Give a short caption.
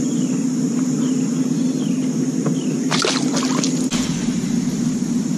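Steady outdoor ambience of a high insect buzz over a low steady hum, with a few sharp clicks and knocks.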